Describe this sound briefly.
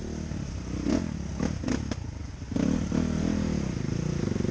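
Off-road dirt bike engine revving up and down in repeated throttle bursts as it climbs a rough trail.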